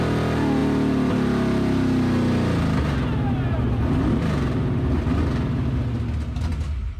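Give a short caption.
Drag car's engine running loud and close from inside the cockpit.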